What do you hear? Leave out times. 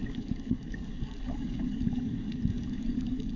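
Water sloshing and gurgling around a GoPro as it goes under.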